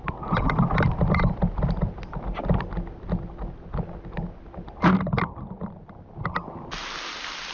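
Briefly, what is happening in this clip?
Rain falling steadily on leaf litter.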